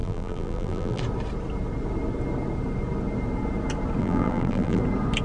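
Steady hum inside a car cabin, with a faint high whine running through it and a few soft clicks.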